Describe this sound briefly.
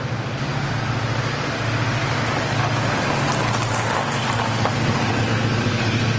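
Norfolk Southern diesel locomotives moving past with autorack cars: a steady low engine drone.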